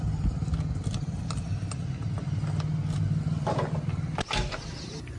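Key turning in the lock of a JCB 3DX backhoe loader's cab door, then the door latch clicking open, with two sharp clicks about four and a half seconds in and a lighter click near the end. Under it, the low rumble of an engine running nearby, which fades out shortly after the clicks.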